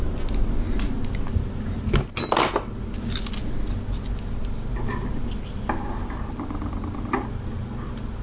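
Small hand tools handled on a wooden workbench: light clicks and taps, with one sharp click a little under two and a half seconds in.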